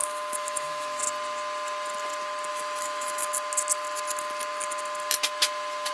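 Light scratchy ticks of a black kydex piece being rubbed edge-down on sandpaper and handled, with three sharp clicks near the end, over a steady electrical hum.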